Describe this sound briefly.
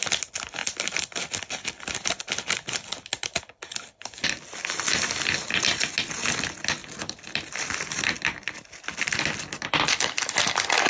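Mike and Ike chewy candies tipped from a cardboard box, clattering in quick small clicks onto a bamboo platter, with candy packaging torn open and crinkled between pours.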